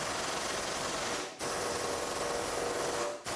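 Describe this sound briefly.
Impact wrench hammering in long bursts, stopping briefly several times, as it breaks loose and spins out rusty crossmember mounting bolts.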